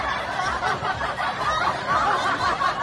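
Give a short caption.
Several people laughing together.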